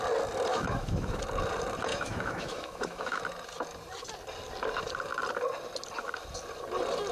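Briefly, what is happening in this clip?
BMX bikes rolling along a tarmac road.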